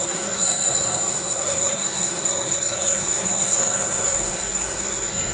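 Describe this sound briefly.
Small folding quadcopter drone's propellers whining as it climbs off the ground and hovers.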